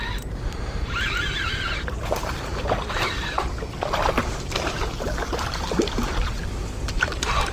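A hooked perch splashing and sloshing at the pond's surface as it is reeled in on ultra-light tackle, with many scattered short clicks.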